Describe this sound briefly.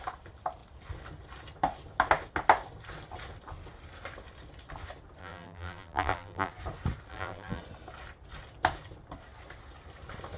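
A spatula stirring a thick chickpea salad with cashew cream in a plastic bowl: irregular soft scrapes and clicks as the mixture is folded over.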